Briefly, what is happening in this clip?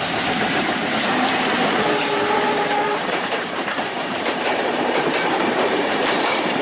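A Bangladesh Railway WDM-3A diesel locomotive and its intercity passenger coaches passing at close range.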